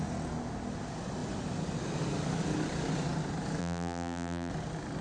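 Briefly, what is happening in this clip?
Street traffic: motor vehicle engines running and passing, their tones shifting in pitch and strength as they come and go.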